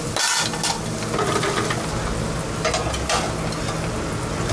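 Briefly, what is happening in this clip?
Hot oil sizzling steadily as falafel balls deep-fry, with halloumi frying on an electric grill beside them. Metal utensils click and clatter throughout.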